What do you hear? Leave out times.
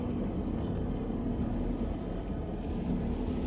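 Steady low rumble of vehicle engines and tyres on a snow-covered road, heard from inside a car following a snowplow truck.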